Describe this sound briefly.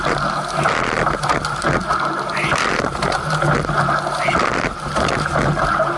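Coxless four rowing shell racing: water and wind rushing past the boat-mounted camera.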